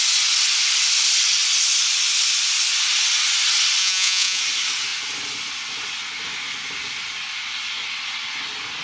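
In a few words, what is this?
steam locomotive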